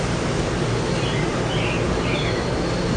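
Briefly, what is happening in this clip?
Steady background hiss with a low hum: room tone.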